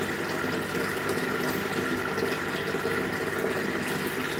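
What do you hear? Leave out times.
Aquarium air stones bubbling steadily, the rising bubbles churning the water surface in an even wash with small irregular pops, over a steady hum.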